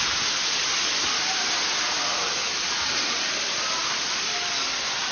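Steady rushing hiss like falling water, with faint voices of people nearby.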